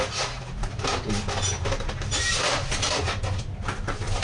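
Stainless steel dish-rack panels being handled and set down on cardboard packing: a string of light knocks and scrapes, the sharpest about two and a half seconds in.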